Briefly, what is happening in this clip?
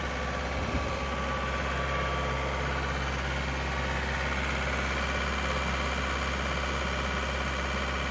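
Turbocharged John Deere diesel engine of a Sullair 185 CFM portable air compressor running at a steady speed.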